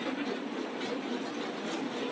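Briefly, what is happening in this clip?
Tortilla-chip production line running: a steady mechanical hum from the conveyors and machinery, with constant small clicks and rattles of chips moving along the conveyors and chutes.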